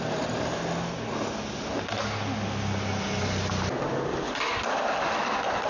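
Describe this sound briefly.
Skateboard wheels rolling on asphalt street.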